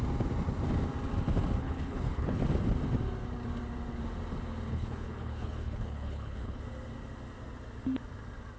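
BMW motorcycle riding at road speed with wind rush on the microphone, then slowing down: the engine note drops a little and the wind noise eases off over the second half. Two short beeps near the end.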